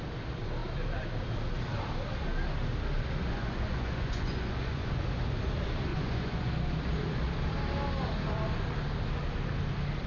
Songjiang St., Banqiao Dist., New Taipei City - At the junction
At the junction, Cries of street vendors, traffic sound